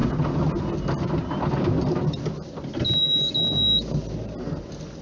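Car interior road noise: the engine and tyres rumble unevenly as the car creeps along a snowy, icy road. About two and a half seconds in there is a brief high-pitched squeal lasting about a second.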